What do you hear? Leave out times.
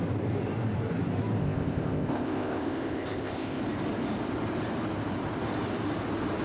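Electric train running, first heard from inside the front cab as a steady low rumble of wheels and motors.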